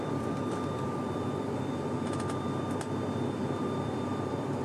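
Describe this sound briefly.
Twin turboprop airliner in flight, heard from inside the cabin: a steady, loud drone of engines, propellers and airflow, with a thin steady whine above it.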